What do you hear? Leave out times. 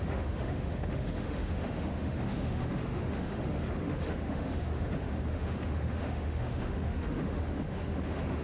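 Freight cars, covered hoppers and gondolas, rolling slowly past close by: a steady rumble with wheel clatter over the rail joints.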